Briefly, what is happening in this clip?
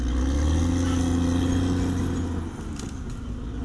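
Caterpillar D6R XL bulldozer's diesel engine working under load.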